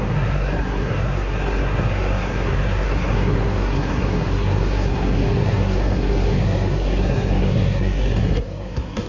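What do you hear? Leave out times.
Kubota L2501 tractor's three-cylinder diesel engine running steadily under a raised loader.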